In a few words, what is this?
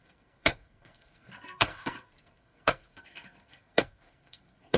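masonry tool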